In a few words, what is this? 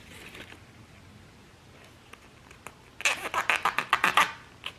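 scissors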